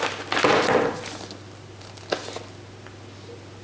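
Paper record sleeve rustling and sliding as a sleeved vinyl LP is handled and lifted out of its box, loudest about half a second in, with a light tap a little after two seconds.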